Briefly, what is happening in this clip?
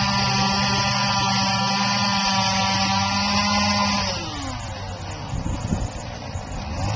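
Gas chainsaw cutting into a large wooden stump.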